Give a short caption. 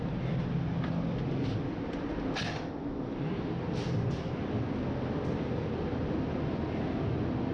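A steady low rumble, with a handful of sharp clicks and knocks scattered through it.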